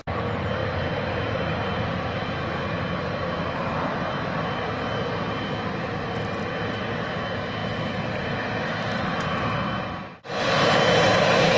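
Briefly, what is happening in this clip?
Airliner jet engines in three spliced stretches.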